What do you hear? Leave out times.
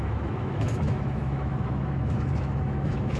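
A car driving along a city street, heard from inside the cabin: a steady low rumble of engine and tyre noise.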